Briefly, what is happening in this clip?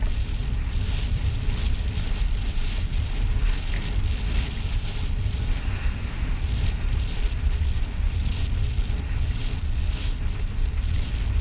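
Wind noise on the microphone of a road bike descending at speed: a loud, steady low rumble with a hiss of rushing air over it.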